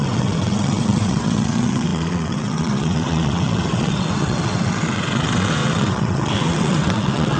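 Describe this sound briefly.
Steady street noise of motor vehicle engines running close by, a continuous low hum with no clear changes.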